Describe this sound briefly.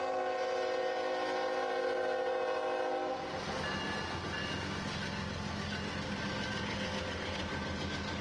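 Freight locomotive's multi-chime air horn sounding four blasts, long, long, short, long (the standard grade-crossing signal), over the engine rumble and the steady clatter of a double-stack intermodal train's wheels passing on the rails.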